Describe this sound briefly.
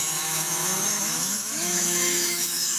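Several 1/5-scale gas-powered Losi RC cars' small two-stroke engines revving as they race, each engine's pitch constantly rising and falling and overlapping with the others, now and then dropping away briefly.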